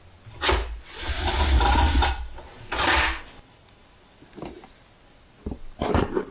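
Cardboard box being handled: its top flaps folded shut and a strip of wetted kraft paper tape smoothed down over the seam. A few short scraping rustles in the first half, then only faint touches near the end.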